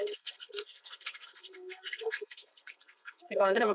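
A tiny utensil stirring batter in a miniature steel bowl, scraping and clicking against the metal in quick strokes, several a second. The stirring stops after about three seconds, and a voice starts talking near the end.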